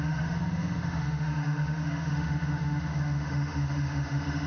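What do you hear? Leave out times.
Multirotor drone's brushless motors and propellers heard from the camera on its frame: a steady hum of several tones that shifts slightly in pitch a few times as the motor speeds change.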